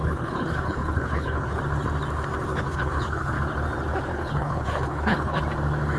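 A motor vehicle engine running at a steady idle, with a low pulsing rumble and a steady hum.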